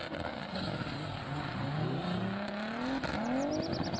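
Nissan 350Z drift car's engine revving hard, its pitch rising and falling again and again, over the screech of tyres spinning and sliding. The sound cuts off abruptly just before the end.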